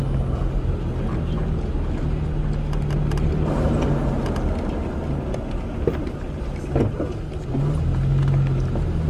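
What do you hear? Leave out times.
Car engine running with road noise while driving over a potholed, partly gravel road. The engine's pitch rises and falls with the throttle, with a few sharp knocks from bumps.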